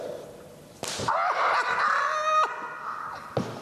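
A stretched elastic band snapping against skin with a sharp crack, followed by a drawn-out cry from the person hit, and a second, lighter snap near the end.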